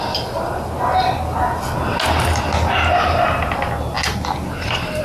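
Small handling noises of a glass jar and a hot glue gun, with a sharp click about two seconds in and another about four seconds in, over faint voices in the background.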